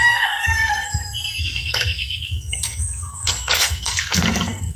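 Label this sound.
rooster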